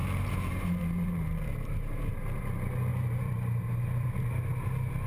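Motorcycle engine running at road speed, picked up by a camera mounted on the bike's handlebars. The engine note stays low and shifts a little in pitch as the throttle changes.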